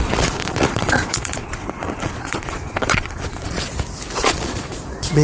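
Footsteps on pavement with the rustle of a hand-held phone being carried, broken by a few sharp clicks.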